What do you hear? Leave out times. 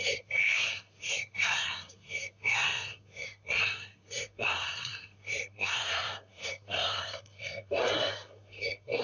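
Breathy, hushed vocal sounds close to the microphone.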